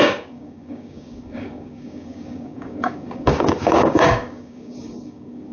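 Plastic bags and a plastic food box being handled: a sharp knock just after the start and a short cluster of clicks and rustles about three and a half seconds in. Between them it is near quiet, with a faint low hum.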